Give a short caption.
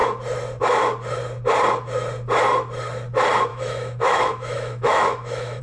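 A man breathing rapidly and forcefully in and out through a rounded mouth, a Kundalini yoga breathing exercise.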